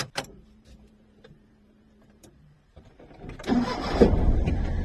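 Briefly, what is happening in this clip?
A few sharp knocks and clicks as the van is boarded.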